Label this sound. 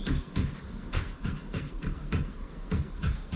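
pen on paper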